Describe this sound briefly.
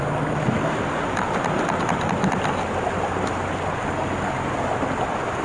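Shallow rocky stream running with a steady soft rush of water.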